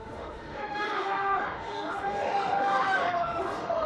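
Several people talking and calling out over one another at once, in high-pitched voices. It gets louder about a second in.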